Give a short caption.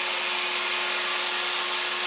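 Metal lathe running while a cutting tool takes chips off spinning metal stock: a steady machine whirr with a high hiss.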